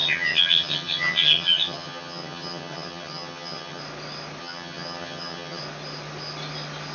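Recorded birdsong played through a TV speaker: a flurry of quick chirps and trills, then a steady series of short high peeps about three a second. A steady low hum runs underneath.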